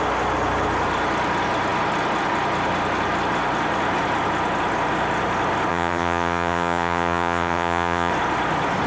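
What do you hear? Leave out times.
Heavy diesel engines of fire apparatus and other emergency vehicles idling steadily, a constant rumble with held humming tones that shift a few times.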